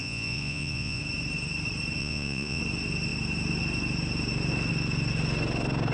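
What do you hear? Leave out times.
Insects trilling in a steady, unbroken high-pitched drone.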